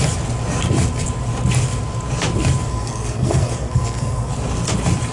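Bathtub spout being screwed onto its threaded pipe by hand through a cloth: irregular small clicks and scrapes of handling and turning, over a steady low hum.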